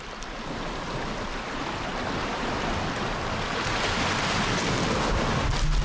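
Small waves washing onto a sand beach: a soft rushing that swells to a peak about four and a half seconds in and then eases. A few low thumps come near the end.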